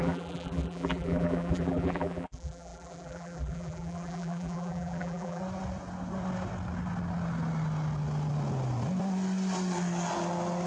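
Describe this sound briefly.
Rally cars driven hard on gravel, engines falling in pitch on the brakes and jumping back up through gear changes as they power through corners, with tyres spraying gravel. Several passes follow one another, and the sound changes abruptly at each switch.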